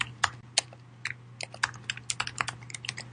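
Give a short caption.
Typing on a computer keyboard: a quick, irregular run of light keystrokes over a faint, steady low hum.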